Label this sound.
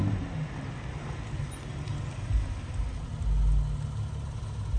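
car engine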